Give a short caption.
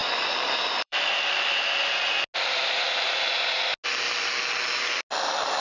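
Angle grinder cutting through the steel shackle rivets of a truck frame: a steady high grinding, broken by abrupt edit cuts.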